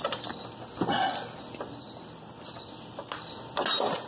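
Steel shaft and gear being handled on a small engine's drive: faint metallic scrapes and clicks, with a few sharper knocks near the end.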